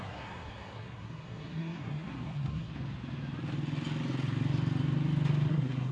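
A passing motor vehicle's engine: a low, steady hum that grows louder from about two seconds in, peaks near the end, then begins to fade.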